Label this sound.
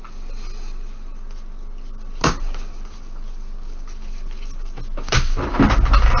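card pack wrapper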